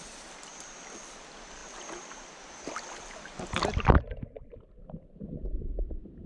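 River water rushing steadily, with a thin high whine above it. About three and a half seconds in there is loud splashing as the camera dips into the water beside a hooked mojarra being landed. After that the sound turns muffled and low, with irregular sloshing as the fish thrashes in the shallows.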